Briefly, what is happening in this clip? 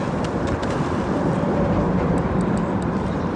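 A hooked ray thrashing and splashing at the water's surface beside a pier piling, with scattered sharp clicks and knocks.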